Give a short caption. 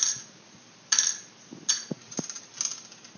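Small hard-coated candies dropped one at a time into small plastic cups, each landing with a short clicking clatter. There are about ten drops, spaced unevenly.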